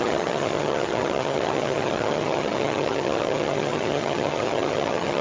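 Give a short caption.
Whitewater river rapids rushing: a steady hiss of fast, broken water.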